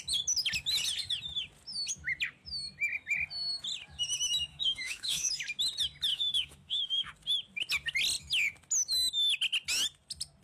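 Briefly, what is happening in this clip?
Oriental magpie-robin (kacer) singing loudly and without pause: a fast, varied stream of whistled and sweeping notes with harsh chattering notes mixed in.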